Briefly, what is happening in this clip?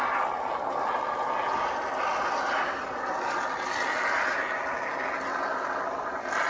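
Aerosol can of expanding polyurethane assembly foam being sprayed through its straw applicator into the gap around a window frame.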